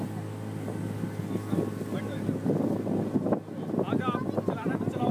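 Motorboat engine running steadily under way, a constant low hum, with wind buffeting the microphone.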